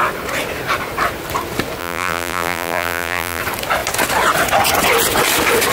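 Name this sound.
dog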